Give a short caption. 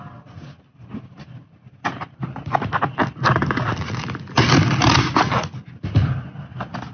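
Cardboard shipping box being opened by hand: the seal and tape scraped and torn and the cardboard flaps rubbing, in three stretches of rapid scratchy noise.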